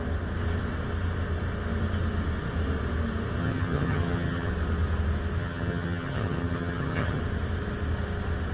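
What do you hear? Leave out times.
Large mobile crane's diesel engine running steadily with a low hum while it holds and swings a heavy load.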